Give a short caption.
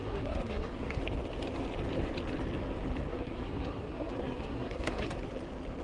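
Cronus Holts 610 mountain bike riding over rough ground, heard through a chest-mounted GoPro: steady wind rumble on the microphone mixed with tyre and frame rattle, and a few sharp clicks.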